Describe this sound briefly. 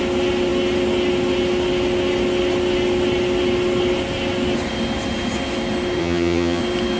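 Fadal 914-15 XT vertical machining center powered up with its spindle stopped, humming steadily. A higher whine comes and goes as the axes are jogged with the handwheel.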